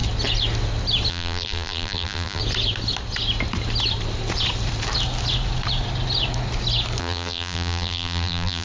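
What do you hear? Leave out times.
Short high chirps repeat evenly throughout.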